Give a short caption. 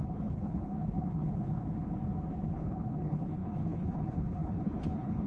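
Steady cabin noise of a Boeing 747-400 in cruise: a constant low rumble of engines and airflow.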